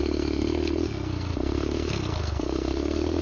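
Yamaha TT-R125 dirt bike's single-cylinder four-stroke engine, ridden on a dirt track, revving up and down as the throttle is worked, with several sudden changes in pitch. A light clatter comes from the bike over the rough ground.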